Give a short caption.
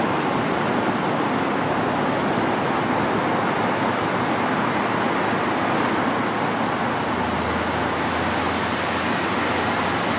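Steady rushing noise of road traffic.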